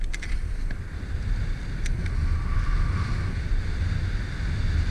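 Wind buffeting the microphone as the skier moves, over the hiss of skis sliding on snow, with a few sharp clicks.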